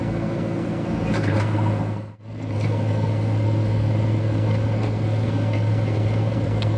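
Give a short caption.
Diesel engines of a backhoe loader and a farm tractor running steadily at low revs.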